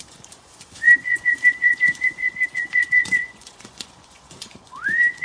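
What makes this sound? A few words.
whistling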